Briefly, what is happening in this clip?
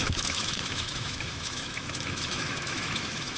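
Mountain bike rolling fast down a dirt and gravel trail, with the steady noise of tyres on loose ground and the bike rattling.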